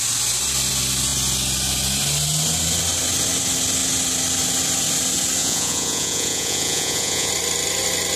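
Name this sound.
air compressor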